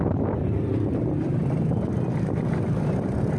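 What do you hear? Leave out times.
Steady engine rumble of a moving vehicle, mixed with wind buffeting the microphone.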